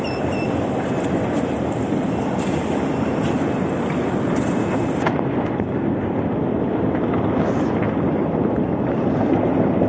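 Steady rumble of a metro station hall and its running escalators, with a few quick high beeps from a turnstile card reader at the start and a single click about halfway.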